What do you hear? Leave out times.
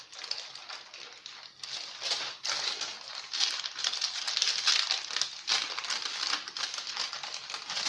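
Baking parchment crinkling and rustling as it is peeled off the back of a baked génoise sponge sheet: a stream of small crackles in uneven louder patches.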